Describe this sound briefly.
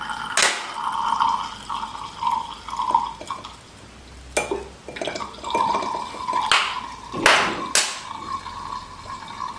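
Vinegar trickling and dripping from an upturned plastic bottle into a small glass beaker, with a faint wavering trickle tone and scattered sharp clicks.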